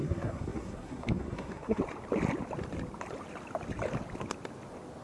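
Water splashing in irregular bursts as a hooked walleye thrashes in the shallows and is landed by hand, busiest one and a half to two and a half seconds in.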